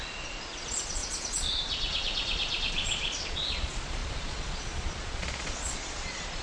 Strzeszyn, bike road along Bogdanka stream - tree near horse riding club
while riding the bike a crackling tree caught my attention. it didn't crackle for long but I was able to records some neighing of the horses nearby as well as a few bikers as well as always intriguing bird chirps. another plane takes off from the airport 3km away and another train passes on the tracks about 500m away (sony d50)
Poznań, Poland, 7 June 2018